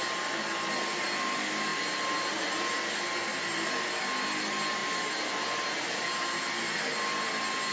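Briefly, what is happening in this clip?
Dyson V6 Absolute cordless stick vacuum switched on and running steadily, its main powerhead going over carpet: an even rush of air with a steady high whine.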